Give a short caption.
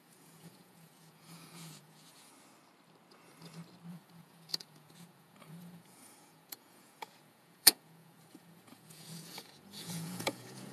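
Gloved hands handling a plastic wiring connector: scattered sharp plastic clicks and rubbing.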